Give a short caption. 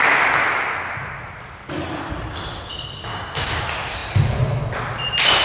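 Table tennis balls giving scattered sharp clicks with short high pings in an echoing sports hall, under a background of voices between rallies.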